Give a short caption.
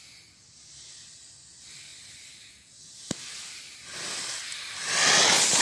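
Skis scraping and carving on packed snow in short turns.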